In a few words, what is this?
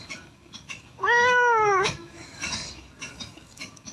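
cat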